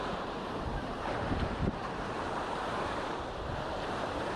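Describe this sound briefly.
Small waves breaking and washing up a sandy beach, with gusty wind rumbling on the microphone.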